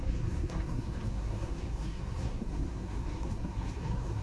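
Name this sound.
backhoe loader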